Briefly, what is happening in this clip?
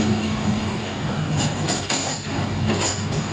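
Hitachi ZX210F-5G hydraulic excavator working: its diesel engine runs with a steady low hum under frequent sharp metallic clanks and clinks.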